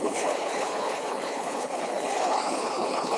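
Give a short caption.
LPG gas torch and gas burner flames running, a steady rushing noise, firing from above and below onto a plate-covered steel bowl to burn the plastic off tactile switches.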